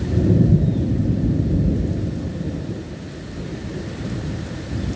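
Thunder rumbling low, swelling about half a second in and slowly fading over the next two seconds, over steady rainfall.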